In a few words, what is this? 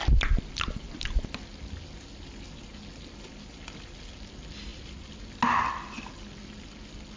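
frying sizzle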